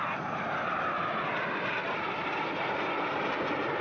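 Aermacchi MB-339 PAN jet trainer flying a display manoeuvre, its Rolls-Royce Viper turbojet heard as a loud, steady rushing jet noise.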